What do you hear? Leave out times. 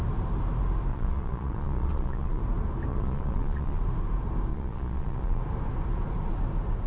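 Steady tyre and wind noise inside the cabin of a 2021 Tesla Model 3 Performance at motorway speed: an even low rumble with no engine note.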